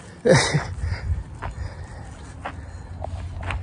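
A man's short laugh about half a second in, falling in pitch, then footsteps and a low rumble on the handheld phone's microphone as he walks.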